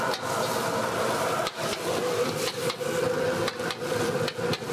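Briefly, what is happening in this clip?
Steel ladle repeatedly clanking and scraping against a carbon-steel wok as the cook stirs, over the steady roar of a high-power gas wok burner.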